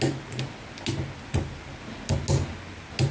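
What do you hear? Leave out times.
Light, irregular clicks of a lock pick working the pins inside a 4-pin ABUS CISA euro profile cylinder, coming in scattered clusters with short pauses, some clicks louder than others.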